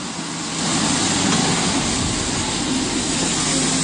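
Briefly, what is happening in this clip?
Hidromek HMK300LC-3 crawler excavator's diesel engine running under working load, its note shifting up and down.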